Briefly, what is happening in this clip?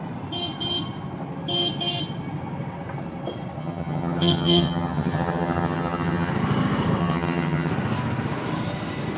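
Street traffic with vehicle horns tooting in short beeps.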